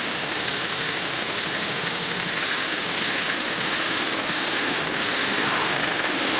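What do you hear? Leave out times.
A motor or engine running steadily and loudly, with a strong hiss over it.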